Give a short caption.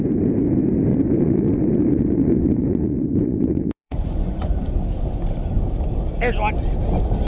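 Steady, muffled wind noise on the microphone of a camera aboard a boat.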